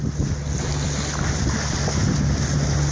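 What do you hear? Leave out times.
Water rushing along the bow of a moving catamaran, with wind on the microphone and a steady low hum underneath.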